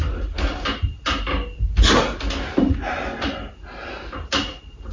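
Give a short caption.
Irregular knocks and creaks from a freestanding pull-up tower's metal frame as a man does pull-ups on it, with hard, effortful breaths in between.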